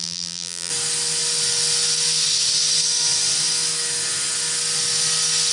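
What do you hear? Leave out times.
Tormach 440 CNC mill cutting aluminium with a small three-flute corner-radius end mill: a steady spindle hum and motor whine.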